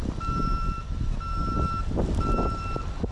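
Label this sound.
reversing alarm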